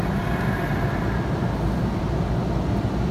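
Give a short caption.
Automatic car-wash machinery running over the car, heard from inside the cabin.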